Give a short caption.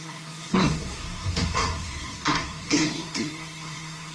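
Tap water running into a kitchen sink while dishes are washed, with several clanks and knocks of pots and a metal bowl.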